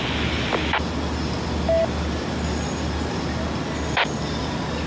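Steady faint background hiss with a low hum, broken by two sharp clicks, about a second in and about four seconds in, and a short single-pitch beep about two seconds in.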